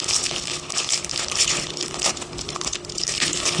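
Plastic wrapping crinkling in faint, irregular crackles as a bundle of makeup brushes is handled.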